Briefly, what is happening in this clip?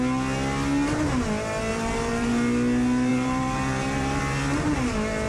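K20-swapped Honda Civic four-cylinder engine, with intake, headers and exhaust, at full throttle on a drag-strip pass, heard inside the cabin. The pitch climbs in each gear and drops sharply at every upshift, four shifts in all.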